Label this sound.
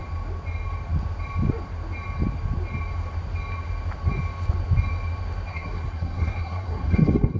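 train horn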